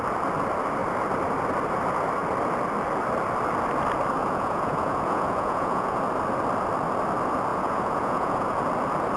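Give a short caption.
Whitewater brook rushing and splashing over boulders in a rocky cascade: a loud, steady rush of water.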